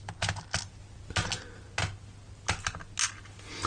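Sparse, faint clicks and ticks of tweezers picking a small brass serrated security pin out of a plastic pinning tray, about ten light taps spread over a few seconds.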